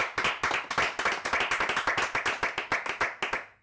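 A small group of people clapping their hands: brisk, dense applause that fades out just before the end.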